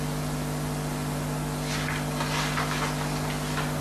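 Steady electrical hum with a few faint ticks about halfway through.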